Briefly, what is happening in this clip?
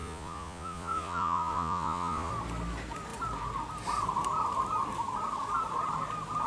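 A chorus of many caged zebra doves (perkutut) cooing at once, their trilled coos overlapping into a continuous chorus.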